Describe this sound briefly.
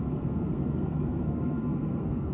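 Steady cabin drone of a Boeing 737 airliner in flight, heard from a window seat: a low rumbling rush of engine and airflow noise with a faint steady whine above it.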